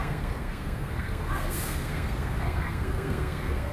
Puxin - Entrance to the market
Noon, the streets of the Corner, traffic noise, Hours markets coming to an end, Tidying up, Sony PCM D50+ Soundman OKM II